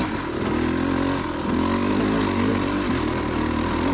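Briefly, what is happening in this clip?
KTM 300 two-stroke dirt bike engine running under way, its revs rising and falling with the throttle.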